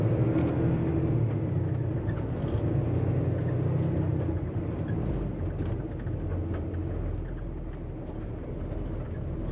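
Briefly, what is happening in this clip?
Semi-truck engine and road noise heard from inside the cab while driving: a steady low drone whose tones shift a little with engine speed.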